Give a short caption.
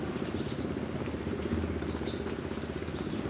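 Enduro dirt bike engine running at low revs with a fast, even pulsing, labouring as the bike is worked up a steep slope.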